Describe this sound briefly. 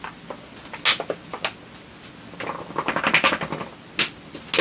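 Plastic bottle holding a glue-and-liquid-detergent slime mix being shaken by hand: scattered sharp knocks and clicks, with a few short bursts of rapid shaking clatter.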